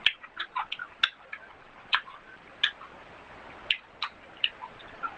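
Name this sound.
chewing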